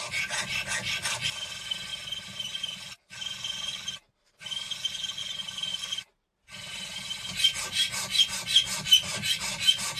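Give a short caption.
Hand file scraping back and forth across the edge of a thin piece of saw-blade steel clamped in a bench vise, shaping a marking-knife blade. The fast strokes come in several runs separated by short pauses, with a ringing metallic tone over the rasping.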